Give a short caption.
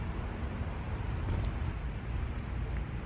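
Steady hiss of rain falling on leaves and foliage.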